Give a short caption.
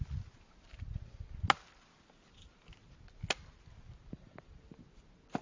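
Chris Caine survival tool's steel blade chopping into a fallen tree trunk.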